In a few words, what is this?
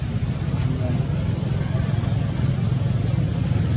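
ambient hum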